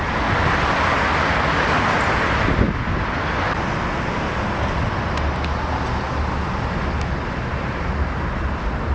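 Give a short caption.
Steady city street traffic noise.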